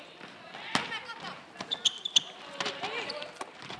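A basketball game on a wooden court: the ball bouncing and knocking, with a sharp knock about a second in, while girls' voices call out around the court.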